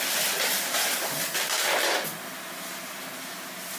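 A polystyrene foam shipping box being opened: the foam lid pulled off and handled, with a short rough scraping rustle about two seconds in and lighter handling noises before it.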